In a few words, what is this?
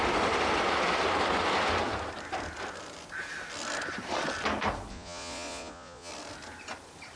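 water hose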